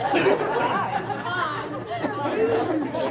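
Congregation reacting with many overlapping voices talking at once, a steady murmur of chatter with no single clear voice.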